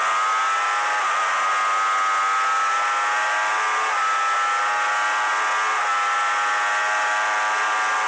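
Suzuki GSX-R1000 race bike's inline-four engine under hard acceleration, heard from on board. Its pitch climbs through the gears with a brief break at each upshift, then drops and wavers as the bike slows near the end. Wind rushes past the whole time.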